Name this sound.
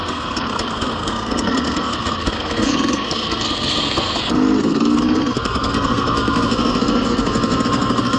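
dirt bike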